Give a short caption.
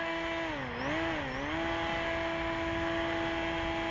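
Electric motor and propeller of a radio-controlled aircraft, close to the onboard camera.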